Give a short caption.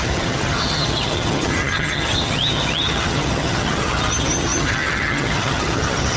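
Birds calling outdoors.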